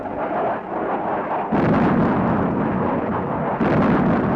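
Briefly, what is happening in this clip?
A run of heavy explosions in a war-film soundtrack: a sudden loud blast to open.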